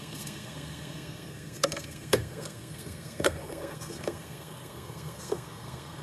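Sharp clicks and taps of small tools being handled on a repair bench: a cluster about two seconds in, then a few single ones spaced out. They sit over a steady hiss.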